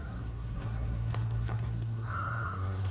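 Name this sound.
bird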